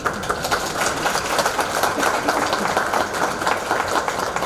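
Audience applauding: many hands clapping together, breaking out suddenly just after the start and going on steadily.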